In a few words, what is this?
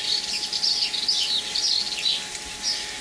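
animal chirps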